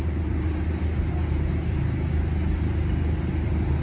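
Steady low background rumble with a faint even hiss.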